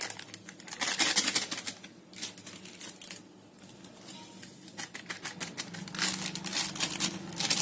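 Plastic milk-powder sachets crinkling as they are squeezed and shaken empty over a bowl, in two spells of rapid crackling, one at the start and one past the middle.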